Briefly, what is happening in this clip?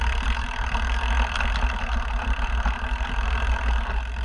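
Mountain bike descending a dirt singletrack, heard through an action camera: steady wind rumble on the microphone with tyre and frame noise.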